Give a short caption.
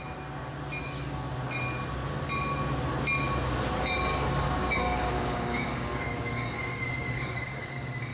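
Metra commuter train led by an EMD F40PH diesel locomotive rolling past.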